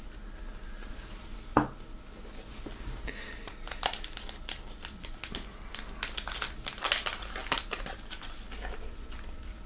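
Paper wax-pack wrapper of a 1991 Fleer basketball card pack crinkled and torn open by hand, in crackling bursts from about four seconds in. Near the start, a couple of knocks as a stack of cards is tapped square against the table.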